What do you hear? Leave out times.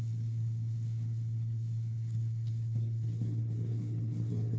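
Tuned moon gong played with soft felt mallets near the centre.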